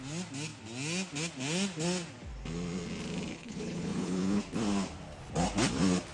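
Dirt bike engine revving in a quick run of rising and falling sweeps, then holding a steady high note for a couple of seconds, with another rev near the end.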